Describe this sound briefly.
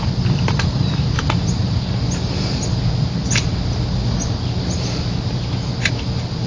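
Scattered small clicks and taps of metal parts and screws being handled while a small four-stroke trimmer engine's top end is put back together, over a steady low background hum and a faint high steady tone.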